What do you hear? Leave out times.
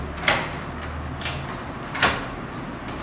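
Three sharp clacks from the front door as its handle and lock are worked.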